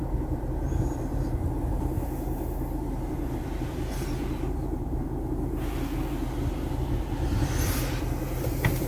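Steady low hum of a 2014 Jeep Cherokee's engine idling, heard from inside the cabin.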